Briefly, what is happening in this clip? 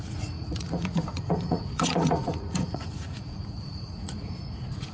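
Scattered clicks, taps and knocks of hand tools and small metal parts being handled while a small-engine carburetor is taken apart to get at its diaphragm.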